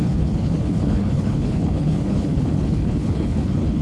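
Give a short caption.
Steady low rumble of an airliner's engines and rushing air, heard from inside the passenger cabin during the approach to land.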